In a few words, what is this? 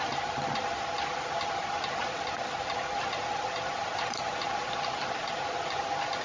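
ticking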